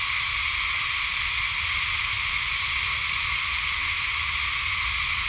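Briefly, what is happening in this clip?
Steady, unbroken insect chorus: a dense high drone that holds at an even level throughout, with a low rumble underneath.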